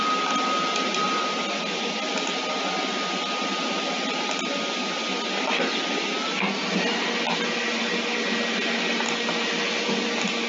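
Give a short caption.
Steady machine hum and hiss, typical of computer noise picked up by the recording microphone, with a thin whine that sets in early and fades out later after drifting slightly lower. Scattered sharp clicks, likely mouse clicks, punctuate it.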